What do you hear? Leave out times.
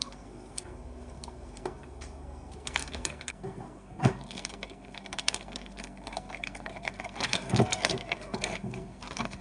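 Tap water running onto cooked udon noodles in a mesh strainer over a bowl in a steel kitchen sink.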